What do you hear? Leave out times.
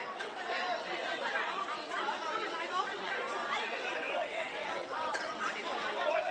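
Several people talking at once: a steady, overlapping chatter of voices in which no single word stands out.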